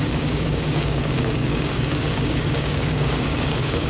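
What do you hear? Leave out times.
Beans stewed with chorizo cooking in a frying pan on the stove: a faint, steady bubbling sizzle over a low hum.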